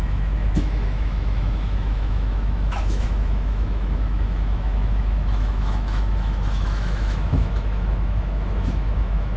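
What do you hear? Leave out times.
Steady low hum and rumble inside a stationary passenger train carriage, with a few faint clicks and knocks.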